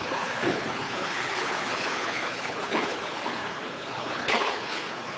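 Radio-controlled 4WD off-road race cars running on an indoor dirt track: a steady, dense whir of motors and tyres, with a few sharp knocks, the loudest about four seconds in.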